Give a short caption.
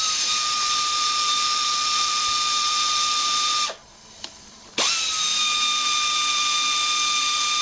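Cordless power driver running steadily with a high whine while backing out the screws of a transmission valve body cover.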